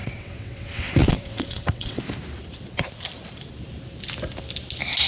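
Scattered clicks, taps and rustles of hands working at a small plastic toy capsule ball, trying to pry it open, with a dull thump a little over half a second in and a sharp click about two and a half seconds in.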